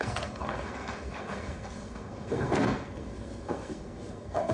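A refrigerator door pulled open, a single short thump a little over halfway in, with a few faint knocks from inside the fridge after it.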